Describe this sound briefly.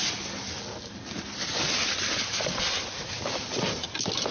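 Scattered clicks, taps and small metallic rattles of hand work on a car door: self-tapping screws and a screwdriver handled while a speaker is fixed into its adapter in the door panel, with a few louder knocks.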